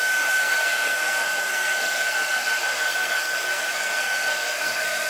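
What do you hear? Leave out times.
Handheld craft heat tool blowing steadily, with a constant high whine from its fan, drying freshly applied ink so the next colour layered on won't bleed.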